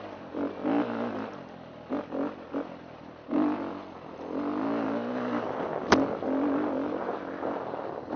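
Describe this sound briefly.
KTM 350 EXC dirt bike's single-cylinder four-stroke engine revving up and down as the bike is ridden along a rough trail.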